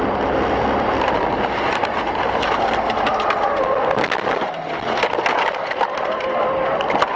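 Car crash heard from the dashcam inside the car: continuous loud crunching and crackling with many sharp cracks, starting suddenly and cutting off near the end.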